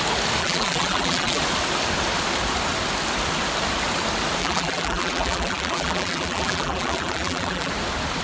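Mountain creek rushing steadily over granite boulders, an even, unbroken water noise.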